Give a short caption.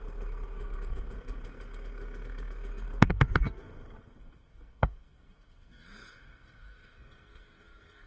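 Dirt bike engine running at low throttle on a rough trail, with chassis and camera-mount clatter.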